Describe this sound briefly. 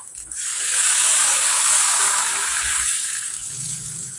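Fermented wheat appam batter sizzling as it is poured into a hot non-stick appam pan and swirled around, the hiss starting suddenly and rising and falling as the pan is tilted.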